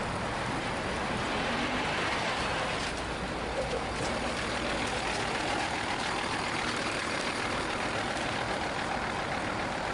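City street traffic: a steady mix of vehicle engines and road noise, with a loud hiss swelling and fading about one and a half to two and a half seconds in.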